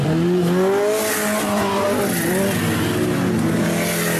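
Several bilcross race cars, among them VW Beetles, revving hard through a bend together, their engine notes rising and falling over one another, with tyre noise now and then.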